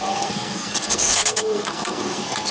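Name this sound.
cordless drill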